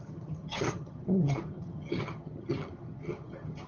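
Crisp bite into a fresh red Hong-ok apple, with a loud crunch just under a second in, followed by close-miked chewing with several smaller crunches. A brief low murmur of voice comes about one and a half seconds in.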